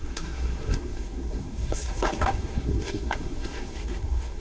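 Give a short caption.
The plastic case and tape mechanism of an Atari 410 cassette recorder being handled and set down on a bench.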